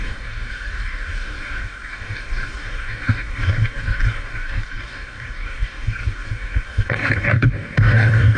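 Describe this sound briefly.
Wind buffeting the microphone over a steady hiss of sliding down a groomed ski slope.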